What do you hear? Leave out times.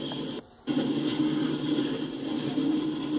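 Freight cars rolling past at close range: a steady rumble of steel wheels running on the rails.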